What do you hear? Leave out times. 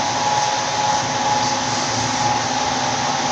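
Oscillating electric stand fan running close by: a steady whooshing hum with a faint steady motor tone.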